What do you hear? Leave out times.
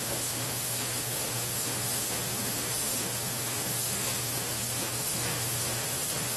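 Pencil painting machine running steadily: an even hiss over a low hum.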